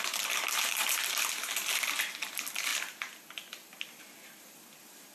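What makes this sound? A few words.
plastic bag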